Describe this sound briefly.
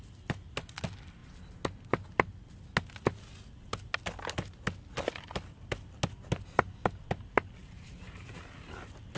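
Small chunks of red rock clicking and knocking together as they are handled and broken over a flat stone, an irregular run of sharp taps with some brief scraping in between.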